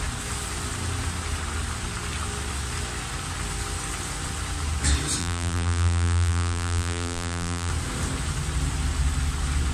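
Fish deep-frying in hot oil in a nonstick pan: a steady sizzle and crackle of bubbling oil. About four and a half seconds in there is a brief louder clatter as a spatula stirs the fish.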